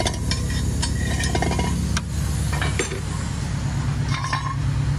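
Light metallic clinks and rattles of exhaust parts and tools being handled, over a steady low hum.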